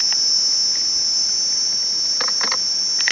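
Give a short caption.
Steady, unbroken high-pitched drone of an insect chorus.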